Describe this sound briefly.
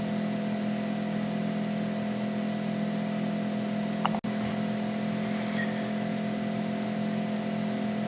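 Steady hum and hiss of microphone and room noise, with a few short, faint clicks scattered through: computer mouse clicks.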